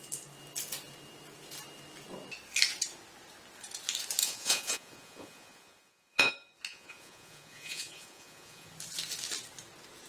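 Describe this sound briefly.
Kitchen food-prep sounds: a knife clicking and scraping on a wooden cutting board as garlic cloves are peeled and cut, in irregular strokes.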